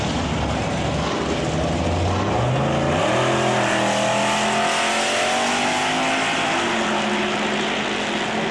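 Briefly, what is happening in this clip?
Drag-racing cars at full throttle, among them a 1973 Dodge Charger's 400 Magnum big-block V8, launching off the line and running down the strip.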